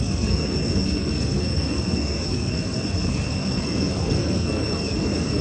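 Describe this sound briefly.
Continuous background noise with a steady high-pitched drone of two held tones that does not change.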